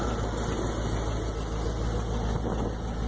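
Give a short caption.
1995 Dodge Ram 2500's V8 engine idling steadily.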